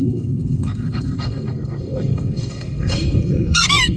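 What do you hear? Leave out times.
Puppies shuffling and scuffling over a steady low rumble.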